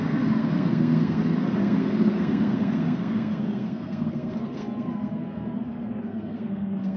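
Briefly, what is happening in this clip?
Scania N113CRB city bus heard from inside the cabin while under way: a steady diesel drone with rattles from the body and fittings.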